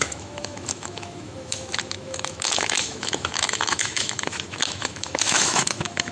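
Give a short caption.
Clear plastic shrink wrap on an Epson 003 ink bottle being snipped with scissors.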